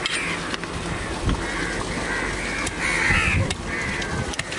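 Crows cawing again and again, several short harsh calls in a row, with a few sharp clicks in between.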